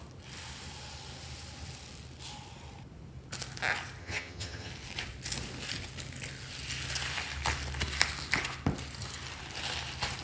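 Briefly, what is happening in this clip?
Glossy slime full of foam beads being kneaded and squeezed by hand: many small crackles and clicks over a soft sticky hiss.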